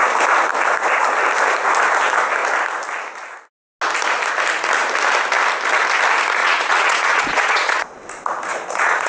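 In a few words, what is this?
audience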